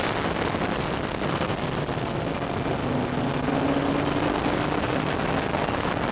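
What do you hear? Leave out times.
Ginetta race car's engine running hard under racing load, heard from inside the open cockpit with a dense rush of wind and road noise.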